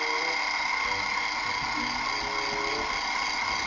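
Electric hand mixer running at a steady speed, its beaters whirring in a bowl of cake batter, a constant even whine.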